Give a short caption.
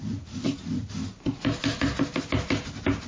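Paintbrush scrubbing and dabbing paint onto a stretched canvas: faint rasping strokes.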